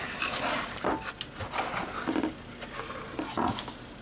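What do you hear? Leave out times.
Metal-cased 3.5-inch IDE hard drives knocking and clattering as they are handled and set down on a wooden desk.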